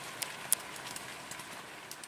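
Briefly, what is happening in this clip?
Hazelnut shells burning in a forge fire: a steady hiss with frequent sharp crackles and pops.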